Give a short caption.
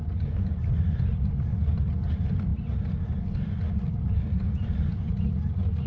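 Steady low rumble of wind buffeting and road noise on a moving camera's microphone.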